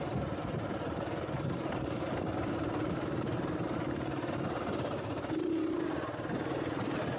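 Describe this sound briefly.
Motorcycle engine running steadily under way on a dirt track.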